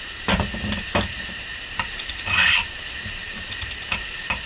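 The edge of a freshly quenched, zone-hardened ШХ15 bearing-steel knife blade scraped across a glass jar, making a few short scratches and ticks, loudest a little before the middle. The edge bites into the glass, which shows that it has taken the hardening.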